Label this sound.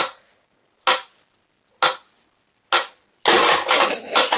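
metronome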